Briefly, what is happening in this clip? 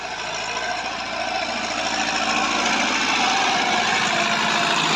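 Massey Ferguson 385 tractor's four-cylinder diesel engine running steadily under load as it pulls a tine cultivator through the soil.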